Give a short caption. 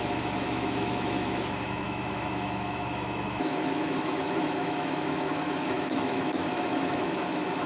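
A few sharp metal taps of a hammer on a centre punch marking the sword's hilt.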